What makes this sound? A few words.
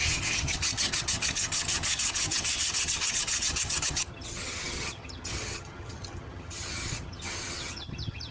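sandpaper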